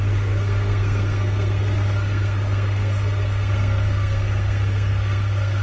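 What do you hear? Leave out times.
Steady low hum of an aquarium pump, with fainter higher tones above it.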